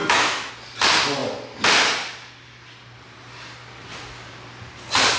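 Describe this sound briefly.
An irregular series of sharp slaps and thuds of hand strikes landing on tensed bodies in karate gi during Uechi-ryu Sanchin: the master's shime testing, hitting the students to check the strength of their stance.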